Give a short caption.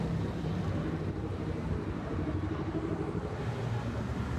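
Steady road traffic: vehicle engines running past in a continuous low rumble.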